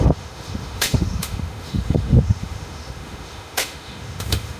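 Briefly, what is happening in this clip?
Katana cutting test on a rolled-mat target.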